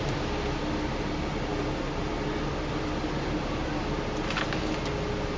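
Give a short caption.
Heavy diesel engine running steadily with an even hum, with a few short sharp knocks or cracks scattered through.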